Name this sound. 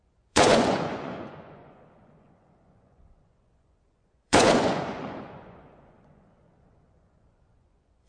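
rifle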